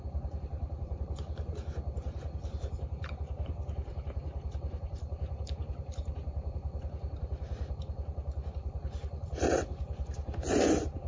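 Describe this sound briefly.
A small engine running steadily, a low drone with a fast, even pulse.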